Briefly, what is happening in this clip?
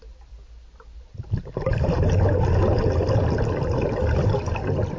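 Scuba diver's regulator breathing, heard underwater.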